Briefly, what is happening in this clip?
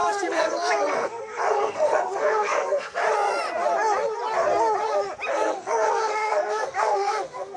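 A pack of bear hounds baying and barking without let-up, many dogs' voices overlapping.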